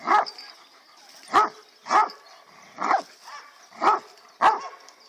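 Dog barking in play while tugging a toy: about seven short, loud barks spaced half a second to a second apart.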